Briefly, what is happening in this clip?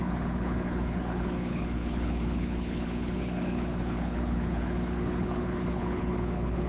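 Engine of a motorised outrigger boat (bangka) running at a steady drone while under way, over a constant rush of water and wind.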